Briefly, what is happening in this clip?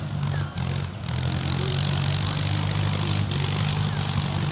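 A steady low engine hum.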